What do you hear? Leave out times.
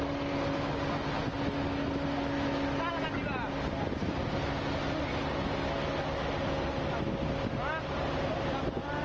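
Ferry's engine running steadily, with the hiss of water and wind passing the boat.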